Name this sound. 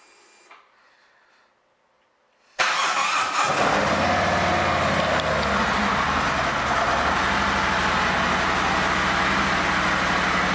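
motorcycle engine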